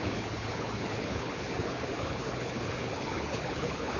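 Shallow creek water running steadily over rocks, an even, unbroken rush of water.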